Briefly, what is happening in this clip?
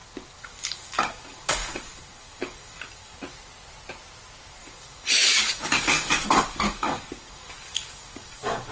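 Close-up breathing and mouth sounds.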